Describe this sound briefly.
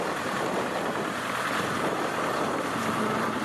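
Engine of a tracked rice carrier running as it crawls along under a full load of rice sacks, with wind on the microphone.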